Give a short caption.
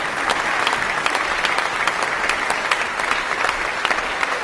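Audience applause in a chapel.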